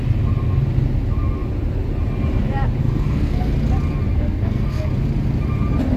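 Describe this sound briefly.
Diesel bus engine running low in slow stop-and-go traffic, heard from inside the cab.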